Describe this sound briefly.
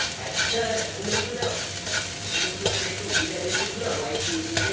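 Egg noodles frying in a spoonful of oil in a non-stick wok on a high gas flame.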